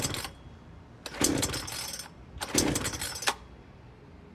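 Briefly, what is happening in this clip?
Craftsman S180 42cc two-stroke chainsaw being pull-started.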